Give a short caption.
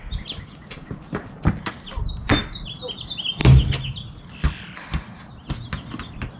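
Irregular thuds and knocks of a basketball bouncing on a concrete driveway and striking a portable hoop.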